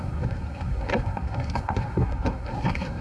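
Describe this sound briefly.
Footsteps and phone-handling noise from someone walking along a wall.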